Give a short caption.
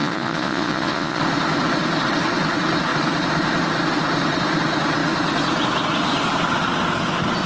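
Rear-loading garbage truck's diesel engine running steadily as the truck moves slowly past.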